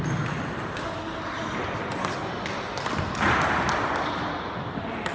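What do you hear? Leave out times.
Celluloid-style table tennis ball clicking sharply off bats and the table, in a string of separate hits with a few low thuds among them.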